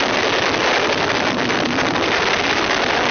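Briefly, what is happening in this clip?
Astra Rocket 3.3's first-stage engines give a steady rushing roar during the climb after liftoff.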